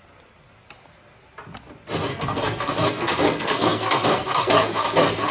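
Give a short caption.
Steel shoulder plane taking rapid short shavings off a softwood joint shoulder, trimming a chiselled lap clean.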